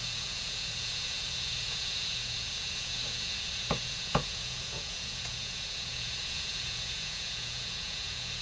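Instant Pot pressure cooker releasing its steam through the vent valve: a steady, even hiss that means the pot is still under some pressure. Two short sharp clicks come about three and a half seconds in, about half a second apart.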